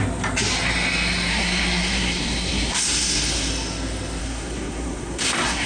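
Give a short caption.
An M7 railcar toilet's pneumatic flush cycle.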